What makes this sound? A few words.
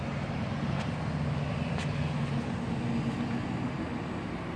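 engine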